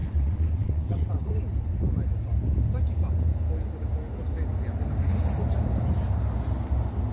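Steady low rumble of car engines idling among parked cars, with people talking over it.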